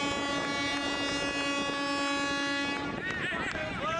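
A horn sounding one steady low note, cutting off about three seconds in, then voices shouting.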